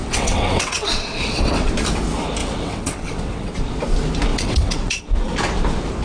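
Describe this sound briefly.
Spoons and plastic bowls being handled on a kitchen counter: irregular clinks, taps and knocks of utensils against dishes.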